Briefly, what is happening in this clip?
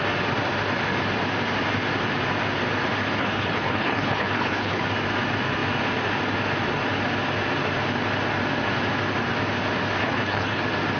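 Wheat flour mill plant running: roller mills and the rest of the milling machinery give a loud, steady, dense machine noise with a low hum and a few steady tones, unchanging throughout.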